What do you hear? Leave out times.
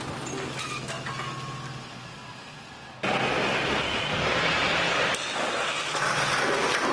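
Motorcycle crash test against the side of a tractor. An engine runs with a steady low hum.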